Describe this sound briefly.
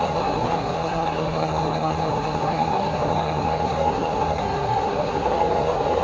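Motorcycle engine running steadily at cruising speed, its note shifting only slightly, over a constant rush of road and wind noise.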